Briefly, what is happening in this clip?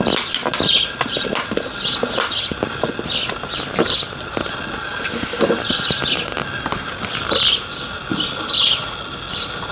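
Puppies playing on grass. Scattered sharp clicks and crinkles.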